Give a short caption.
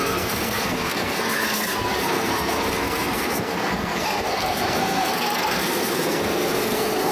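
Go-kart engine running at speed, its pitch rising and falling steadily with the throttle through the corners.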